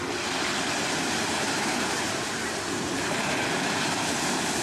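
Black Sea surf washing onto a sandy beach: a steady wash of breaking waves that swells twice and eases back.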